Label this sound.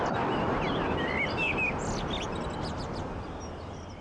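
birds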